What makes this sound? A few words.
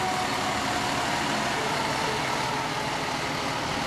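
siren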